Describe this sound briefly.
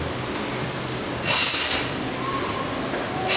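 A woman's breaths during bodyweight squats.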